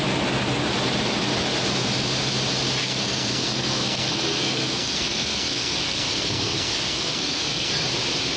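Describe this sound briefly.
Tunnel car wash machinery running: a steady motor or pump hum under the spinning brushes.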